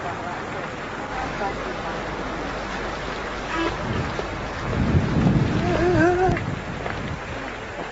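Outdoor ambience of faint voices and wind on a camcorder microphone. A louder gust of wind buffets the mic about four and a half seconds in, and a voice calls out briefly just after.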